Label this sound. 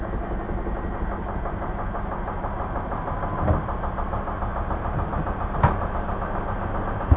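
washing machine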